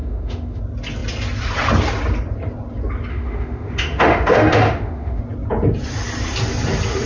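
Household sounds from out of sight: a few sharp knocks or clatters about four seconds in, then a steady rush of running water from about six seconds on.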